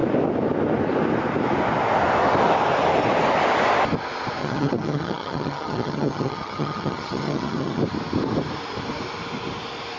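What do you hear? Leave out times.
Jet airliner's engines at takeoff power as it climbs away, growing louder.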